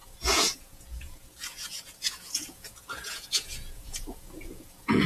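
Chewing of flaky chestnut pastry close to the microphone: irregular small crunching and crackling sounds, with a short louder sound about half a second in and another near the end.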